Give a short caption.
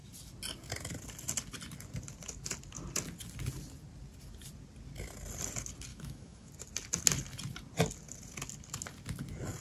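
Dry bar soap being cut close up: a string of crisp crackles and snaps.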